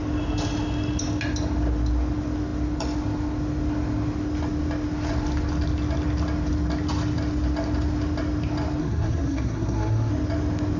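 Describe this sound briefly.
Steel tongs clinking against steel pots as blanched spinach is lifted, dripping, out of hot water and dropped into a bowl of ice water. There are a few sharp clinks over a steady low hum.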